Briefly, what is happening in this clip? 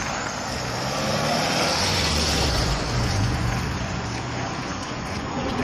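A car driving past close by.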